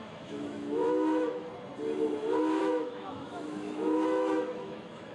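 Steam locomotive's chime whistle blowing a series of blasts, each a chord of several notes sounding together, the loudest about a second in, around two to three seconds in, and around four seconds in.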